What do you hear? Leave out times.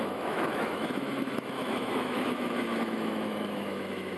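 Yamaha R1's inline-four engine under way on the street, its note rising as it accelerates.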